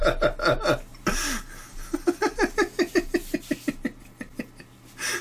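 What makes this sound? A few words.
laughter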